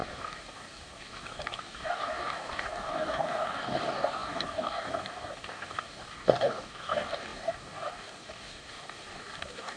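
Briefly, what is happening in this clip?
Muffled underwater water noise picked up by a camera held underwater.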